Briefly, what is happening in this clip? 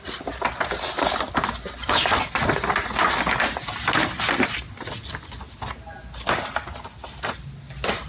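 A large folded paper poster being unfolded and handled: irregular crinkling and rustling of the stiff paper.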